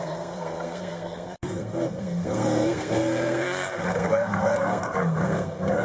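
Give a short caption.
Cross-country rally car engine revving hard, its pitch climbing and dropping back again and again as it shifts gears.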